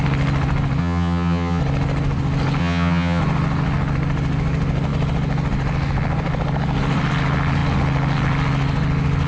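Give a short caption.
Robinson helicopter's rotor and engine running steadily as it hovers low and sets down on the landing pad.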